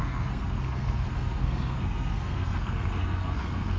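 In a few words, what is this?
crow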